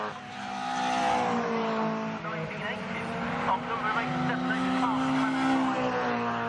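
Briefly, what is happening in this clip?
Several racing hatchback engines revving hard through a corner, one after another, their pitch climbing and dropping with throttle and gear changes.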